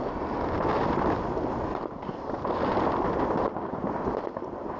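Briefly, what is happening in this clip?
New Year's fireworks salvos going off all over the city: a continuous crackle of many bangs and pops from near and far, with no break.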